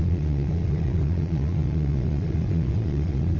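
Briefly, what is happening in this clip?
Steady low rumble of an airliner's jet engines and rushing airflow, heard inside the passenger cabin during the climb after takeoff.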